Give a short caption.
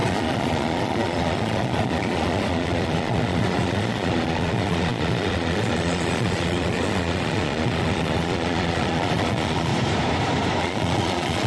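Container freight wagons rolling past on the rails in a steady, continuous rumble of wheels over track.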